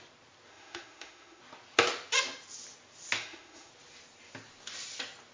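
A few sharp clicks and knocks of hands handling the setup, the loudest a little over one and a half seconds in, with a short hiss about four and a half seconds in.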